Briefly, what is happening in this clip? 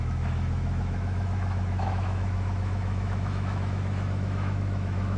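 Toyota Land Cruiser pickup's engine running steadily in low range while it pulls a chain dragging a bulldozer track, its pitch stepping up and down a few times.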